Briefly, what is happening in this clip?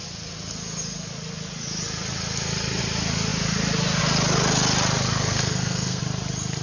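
A motor vehicle passing by unseen.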